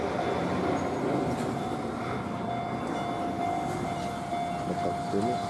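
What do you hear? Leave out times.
Japanese level-crossing warning bell ringing steadily over the rumble of a passing container freight train.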